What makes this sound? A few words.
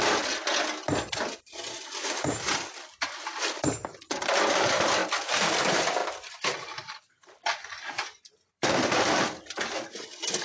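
rocks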